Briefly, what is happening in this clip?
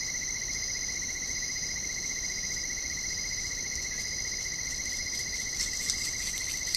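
Night insect chorus: several steady, high-pitched trills at different pitches, over a low hiss.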